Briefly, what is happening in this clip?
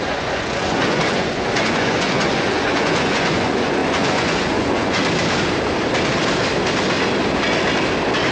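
A diesel-hauled freight train with tank cars passing close by.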